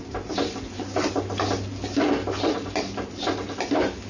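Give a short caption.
Steel spoon scraping and stirring split moong dal in a stainless steel pan, with irregular scrapes and rattles of the lentils against the metal. The dal is being dry-roasted until its raw smell goes.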